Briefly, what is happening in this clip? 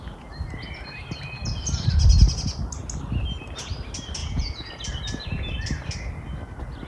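Several songbirds chirping and singing.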